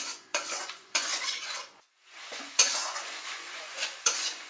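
Metal spatula scraping and stirring spice paste around a metal kadai while the masala sizzles in oil and ghee: the spices being fried down (kashano) with a splash of water so they don't stick. The strokes come one after another, with a short break about two seconds in.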